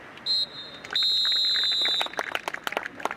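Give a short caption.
Referee's whistle: a short blast.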